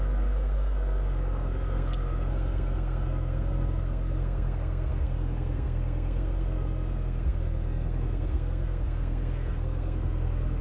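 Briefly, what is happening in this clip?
Robinson R22 helicopter's four-cylinder Lycoming piston engine catching on start.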